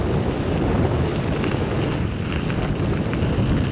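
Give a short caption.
Steady wind noise buffeting the microphone over the low rumble of a moving vehicle.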